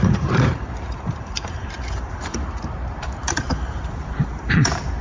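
Clicks and knocks of hand tools being handled, with metal clacks as water pump pliers are fitted onto the brass air vent of a frost-free hose bib. The sharpest knocks come just after the start and near the end.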